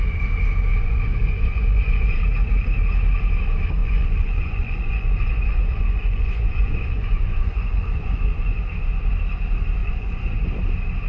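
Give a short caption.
A boat's engine running under way with a heavy low rumble and wind buffeting the microphone.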